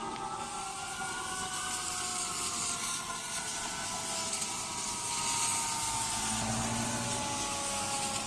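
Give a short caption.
A fire truck's siren wailing and slowly falling in pitch.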